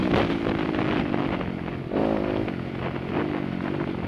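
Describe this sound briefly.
Off-road dirt bike engine running hard, its pitch rising and falling repeatedly as the throttle is opened and closed.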